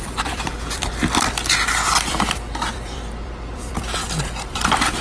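Rustling and crinkling of a plastic-sleeved disc and paper inserts being handled in a cardboard box, with light scrapes. The rustles come in a cluster in the first two and a half seconds, sharpest about one and a half seconds in, and again briefly near the end.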